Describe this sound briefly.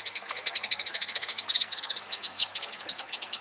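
Eurasian tree sparrows chirping rapidly and continuously: a lure call recording used to attract sparrows.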